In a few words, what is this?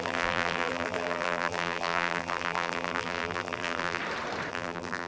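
crowd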